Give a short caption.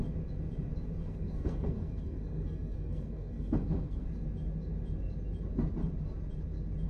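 Train running on the rails, heard from inside the front car as it nears its terminal station.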